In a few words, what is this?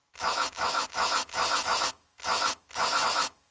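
pencil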